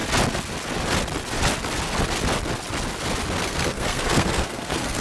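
Harsh, loud rushing noise with irregular crackles and rumbles, with no voice or tune in it.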